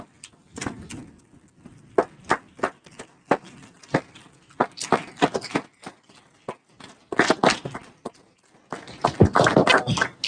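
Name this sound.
applause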